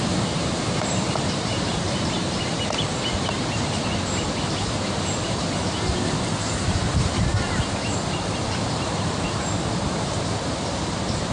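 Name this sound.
grebe chick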